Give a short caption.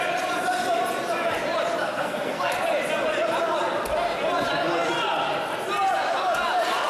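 Spectators in a hall shouting and cheering a fight, with clapping.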